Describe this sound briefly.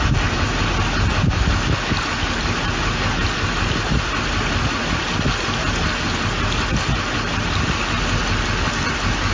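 Steady rushing noise of floodwater running across a flooded street.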